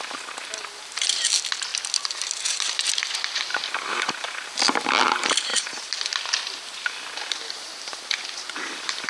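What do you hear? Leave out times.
Several sharp pops of baseballs smacking into leather gloves during a game of catch, scattered irregularly over a background of uneven outdoor noise.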